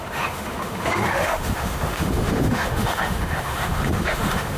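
Labrador puppies giving a few short yips and whimpers, the clearest about a second in.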